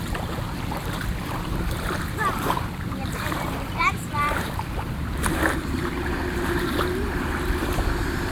Buckow, Märkische Schweiz:
Anlegestelle am Schermützelsee, Wellen, Wasser / landing at lake Schermützelsee, waves, water
Germany